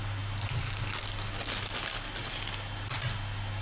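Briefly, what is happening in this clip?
Small zip-lock plastic bag crinkling and rustling as a beaded fishing rig is pulled out of it, with scattered light clicks of plastic beads and metal swivels against a wooden table. A steady low hum runs underneath.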